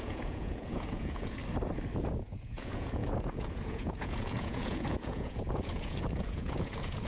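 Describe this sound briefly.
Wind buffeting the microphone over the rumble and small knocks of a mountain bike rolling fast down a dirt trail.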